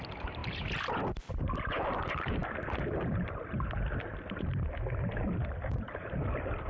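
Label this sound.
underwater water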